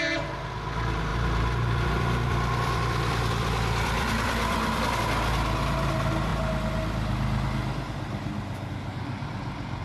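Guy Big J6 concrete mixer lorry giving a brief horn toot right at the start, then its diesel engine running as it drives past close by, loudest in the middle and fading as it moves away.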